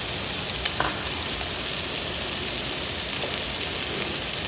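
Meat sizzling on a flat Korean barbecue grill plate: a steady frying hiss, with a couple of light clicks about half a second in.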